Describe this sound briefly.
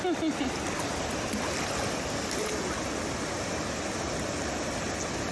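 Steady rush of flowing water.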